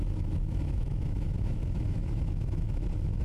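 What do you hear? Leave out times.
A car driving along a country road: a loud, steady low rumble of road and wind noise.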